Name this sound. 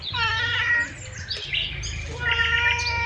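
cat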